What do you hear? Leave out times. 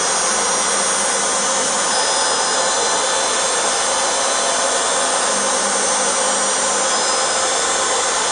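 Desktop CNC engraver's DC spindle motor running steadily, a constant whirring with no change in speed.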